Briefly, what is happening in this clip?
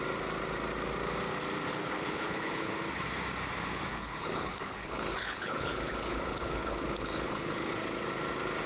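Onboard sound of a rental go-kart's Honda 270 cc single-cylinder four-stroke engine under racing load. Its pitch climbs steadily along the straights and drops back several times as the kart slows for corners.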